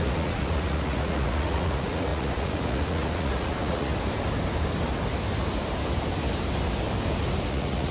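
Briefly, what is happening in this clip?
Steady, loud rush of water from the Iguazú Falls cascades and the whitewater rapids below them, an unbroken noise with no rhythm or tone.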